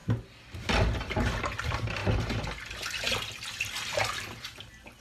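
Water running from a kitchen tap into a sink, starting about a second in and dying away near the end.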